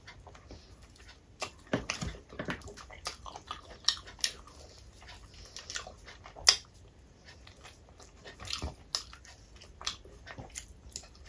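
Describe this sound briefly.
Close-miked chewing and lip-smacking of hand-eaten rice and curry: many short, irregular mouth clicks.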